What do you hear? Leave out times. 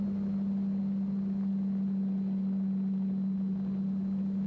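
Brushless electric motor and propeller of an E-flite Clipped Wing Cub RC plane heard from its onboard camera in flight: a steady, loud drone with air rushing past.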